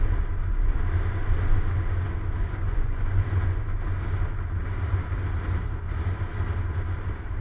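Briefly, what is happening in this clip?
Wind buffeting a bicycle-mounted camera's microphone, with tyre rumble on asphalt as the bike rolls along a paved road, and a few knocks from bumps.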